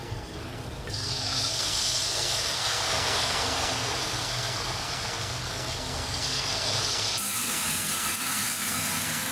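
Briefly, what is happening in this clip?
Batter-coated cauliflower pieces deep-frying in hot oil in a kadai.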